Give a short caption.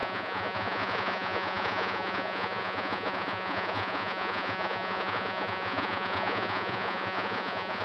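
A steady, even hiss that does not change in level, with no separate drops, knocks or tones in it.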